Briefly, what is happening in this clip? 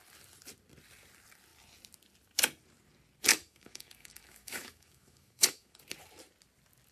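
Glossy slime mixed with foam beads being squished and kneaded by hand, giving irregular sharp clicks and crackling pops.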